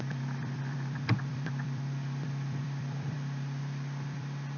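A steady low hum with a few faint clicks, and one sharper click about a second in.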